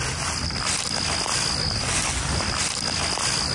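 Footsteps through dry grass and weeds, a steady rustle with two sharper snaps about a second and a half and three seconds in.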